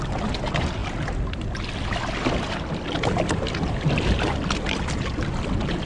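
Water sloshing and splashing against a boat's hull as a large fish is held in the water by its mouth to revive it before release, with many small irregular splashes from the fish and the hand.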